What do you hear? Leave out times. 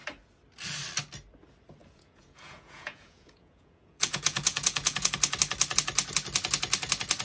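1956 Underwood Universal portable typewriter.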